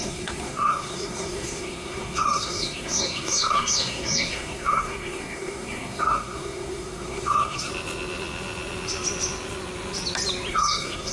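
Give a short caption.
Carpenter bee buzzing steadily.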